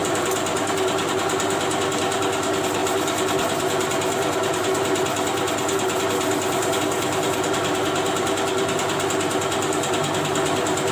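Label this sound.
motor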